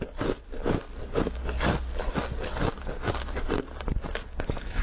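Ice coated in matcha powder being bitten and chewed: loud, rapid, irregular crunches and cracks.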